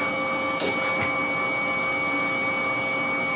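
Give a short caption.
ARTAS robotic hair-transplant system harvesting follicular grafts.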